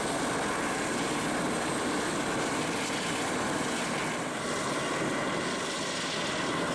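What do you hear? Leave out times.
Jet engines running on an airport apron: a loud, steady, even rush.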